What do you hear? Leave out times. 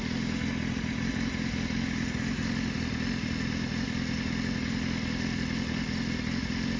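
Sport motorcycle engine heard from the saddle, revs rising and falling as it rides slowly.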